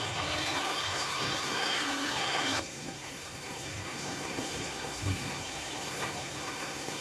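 Crab curry base sizzling in hot oil in the pan as the masala and ginger-garlic paste fry. It is louder for the first three seconds, then drops suddenly to a quieter, steady sizzle.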